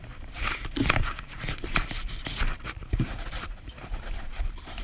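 Footsteps crunching in snow at an uneven walking pace, with a low rumble of handling or wind on the microphone underneath.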